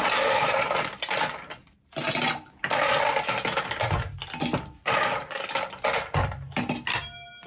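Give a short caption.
Ice cubes clattering into a cocktail shaker in three rattling bursts.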